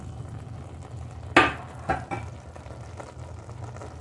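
A sharp metal clink against a stainless steel cooking pot, followed about half a second later by two lighter knocks, over a steady low hum.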